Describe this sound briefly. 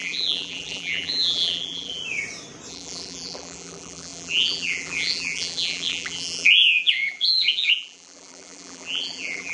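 Orange-headed thrush singing.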